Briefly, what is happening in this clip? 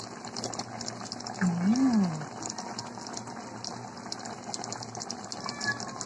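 Catfish in coconut milk simmering in a stainless steel pot: a fast, fine crackle of small bubbles popping.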